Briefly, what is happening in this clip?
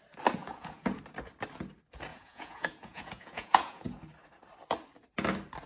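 Sheet of patterned craft paper being handled and rolled around into a tube: irregular rustling and crackling of the paper, with a few sharper crackles or taps against the tabletop.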